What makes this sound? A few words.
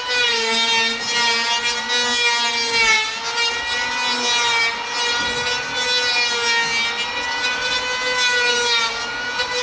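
power planer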